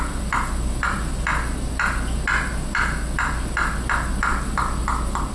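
Male Solomon Island Eclectus parrot making a run of hollow, popping clicks, about two a second, coming faster near the end.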